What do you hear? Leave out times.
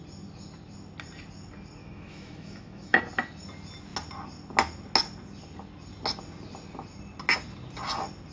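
A spoon clinking and scraping against a bowl at irregular intervals while stirring ground peanuts with honey into a sticky mass.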